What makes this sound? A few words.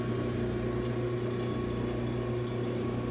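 drill press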